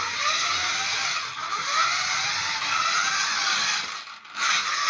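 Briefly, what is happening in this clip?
Scalextric slot car running laps on plastic track: its small electric motor whines, rising and falling in pitch with speed, over the rattle of the car in the slot.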